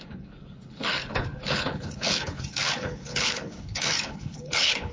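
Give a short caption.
Hand socket ratchet clicking in repeated short back-and-forth strokes as a bolt is backed out.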